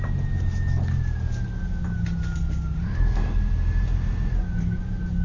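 Vintage Routemaster double-decker bus's diesel engine running steadily at low speed, heard from on board. A thin high whine rides over the engine rumble, slowly falling in pitch and stepping up once about three seconds in.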